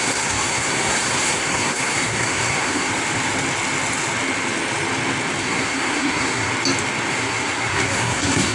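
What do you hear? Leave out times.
Hot oil sizzling steadily in a paniyaram pan as the fried egg balls are lifted out of its cups.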